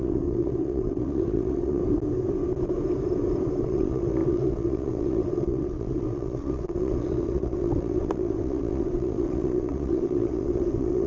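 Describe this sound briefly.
Steady rumble and wind buffeting on the camera microphone of a mountain bike being ridden.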